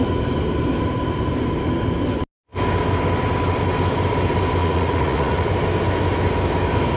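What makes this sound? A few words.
machinery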